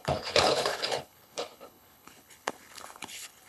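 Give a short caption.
Handling noise from a handheld camera.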